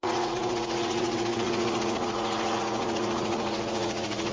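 Helicopter running steadily, a steady engine whine with several even tones over a rushing noise, cutting in suddenly from silence.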